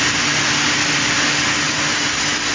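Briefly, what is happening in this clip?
Sawmill saws running and cutting timber.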